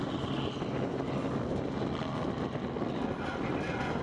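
Robinson R44 helicopter flying low past and climbing away: steady rotor chop over the hum of its six-cylinder piston engine.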